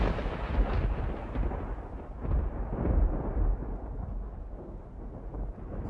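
A deep rolling rumble, loudest at the start and swelling again twice, slowly dying away as its high end fades first.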